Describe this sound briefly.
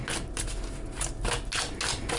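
A deck of oracle cards being shuffled by hand: a steady run of quick, light papery clicks and flicks.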